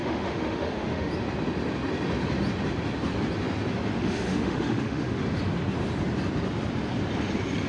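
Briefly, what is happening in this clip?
Freight train of gondolas and tank cars rolling past at close range, its wheels clattering steadily over the rail joints.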